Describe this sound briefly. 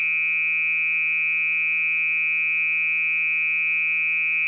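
Older Gentex SHG fire alarm horn strobe sounding a really loud, steady, continuous horn tone. It is powered directly for a test.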